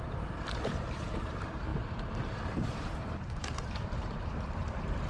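Wind buffeting the microphone over water moving around a plastic kayak, a steady low rumble, with a few short clicks and knocks.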